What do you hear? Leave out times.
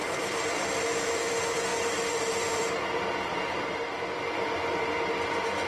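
Harrison 140 metal lathe running with its tool cutting a metal tube held in the chuck: a steady machine whine with the hiss of the cut.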